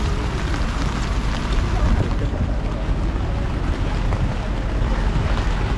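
Rainy city street ambience: a steady wash of rain noise with a heavy low rumble, and faint voices in the background.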